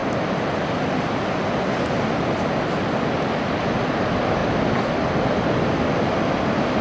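Surf breaking on a sandy beach: a steady rushing wash of waves.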